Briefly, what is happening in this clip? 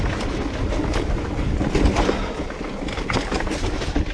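Giant Reign E+1 electric mountain bike riding a rough forest trail: tyre noise over the ground, with frequent knocks and rattles from the bike and rumbling wind on the microphone.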